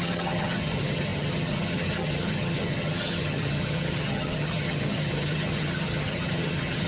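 Maytag top-load washing machine in its spin cycle, humming steadily as the tub turns at a constant low speed without speeding up. One faint tick about three seconds in.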